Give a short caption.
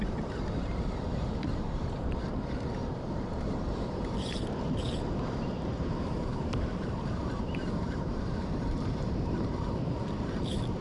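Steady wind buffeting the microphone over the wash of choppy sea water against a fishing kayak, with a few faint clicks.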